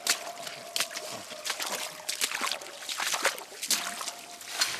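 Footsteps splashing and sloshing through shallow floodwater and soggy leaf litter, quick uneven steps about two or three a second.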